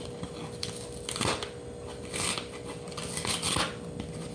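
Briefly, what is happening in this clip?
Foil Yu-Gi-Oh booster pack wrapper crinkling and tearing in several short crackles as it is worked open by hand.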